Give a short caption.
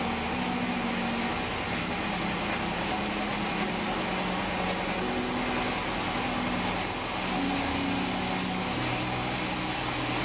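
Sawmill's vertical band saw and its drive running steadily between cuts, a continuous mechanical hum and hiss with no surge of blade cutting into wood.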